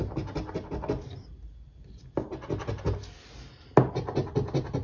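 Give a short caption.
A metal coin-style scratcher scraping the coating off a scratch-off lottery ticket in quick back-and-forth strokes, in four bursts with short pauses between them, the third starting the loudest.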